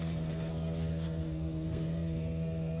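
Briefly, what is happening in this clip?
Dry palm fronds and frond bases being cut and torn from the trunk, crackling and snapping.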